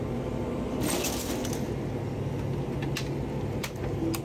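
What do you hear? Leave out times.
Plastic gallon water jugs handled on a metal store shelf: rustling and knocking.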